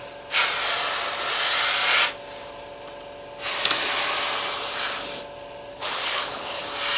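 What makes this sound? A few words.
airbrush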